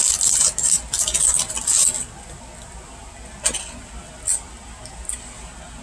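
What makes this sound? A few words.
paper napkin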